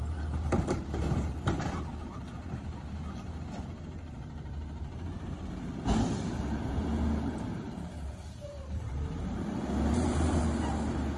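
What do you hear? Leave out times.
Front-loading garbage truck with a Curotto-Can cart grabber: its diesel engine runs steadily, with sharp air-brake hisses.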